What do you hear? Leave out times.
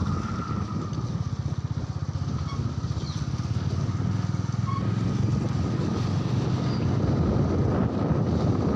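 Motorcycle being ridden, its engine and road noise running steadily, with wind rushing over the microphone.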